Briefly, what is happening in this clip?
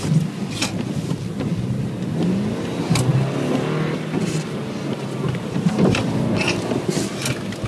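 Car engine heard from inside the cabin, its revs rising and falling as the car accelerates and eases off around a cone course, with a few sharp clicks and knocks on top.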